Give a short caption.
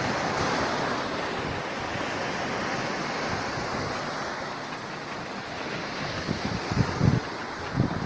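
Black Sea surf: choppy waves breaking and foaming in the shallows.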